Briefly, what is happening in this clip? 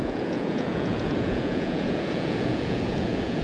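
Steady rush of breaking surf, with wind buffeting the microphone in an uneven low rumble.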